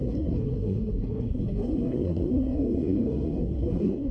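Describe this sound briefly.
Enduro motorcycle engine heard from on the bike, its pitch rising and falling again and again with the throttle as it rides a rough trail, with scattered sharp knocks and clatter.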